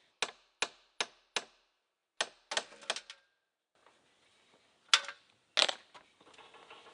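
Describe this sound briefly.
Hammer blows on a wooden post: a run of sharp strikes, a short cluster.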